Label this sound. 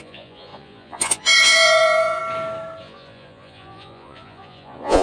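rooster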